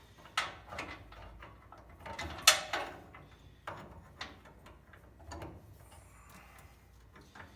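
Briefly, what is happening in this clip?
Metal roller drive chain and steel parts clanking and rattling as they are handled and fitted, in scattered sharp clanks.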